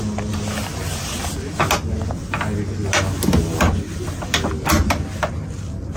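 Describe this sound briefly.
Sleeper compartment door's lever handle and lock being worked by hand: a series of sharp metallic clicks and latch snaps.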